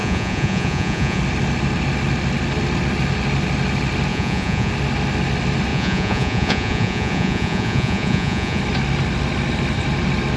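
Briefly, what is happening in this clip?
Kubota KX61-3 mini excavator's diesel engine running steadily as the boom and bucket are worked, with a few sharp metallic clanks from the arm and bucket.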